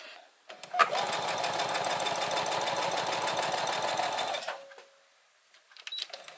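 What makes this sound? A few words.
sewing machine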